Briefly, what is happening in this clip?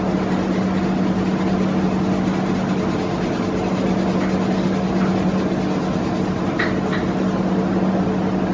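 Colored pencil scratching over drawing paper in continuous short shading strokes, over a steady low hum.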